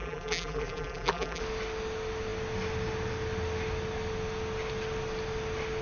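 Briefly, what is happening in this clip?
A faint, steady, pure tone like a background electrical whine, held unchanged throughout.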